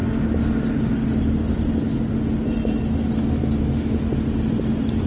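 Marker pen writing on a whiteboard, a run of short, irregular strokes, over a steady low hum of background noise.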